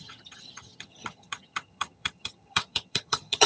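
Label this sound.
fork on plate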